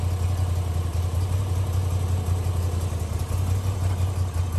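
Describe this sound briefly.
Moto Guzzi V85 TT's 853 cc air-cooled, transverse 90° V-twin engine idling steadily, with a strong, even low note.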